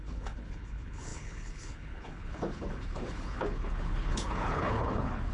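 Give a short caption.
Scattered light clicks of a spoon and fork on a plate during a meal, over a steady low hum.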